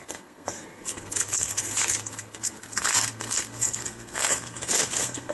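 Plastic shrink-wrap crinkling and crumpling in the hands as it is stripped off a new deck of game cards, in irregular crackling bursts.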